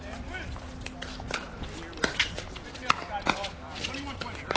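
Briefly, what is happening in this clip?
Pickleball paddles striking plastic pickleballs during rallies on several courts at once: many sharp, irregular pops. Faint voices of players run underneath.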